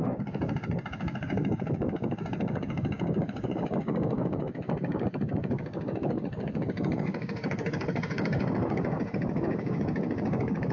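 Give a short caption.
Engine of a wooden river boat running steadily under way as it passes, with wind buffeting the microphone.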